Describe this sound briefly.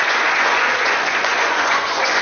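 Audience applauding steadily.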